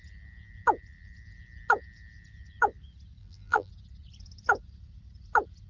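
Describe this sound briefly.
Watercock calling.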